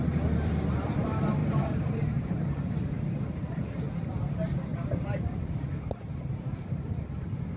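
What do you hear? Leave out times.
Background voices of people talking over a steady low rumble of street traffic.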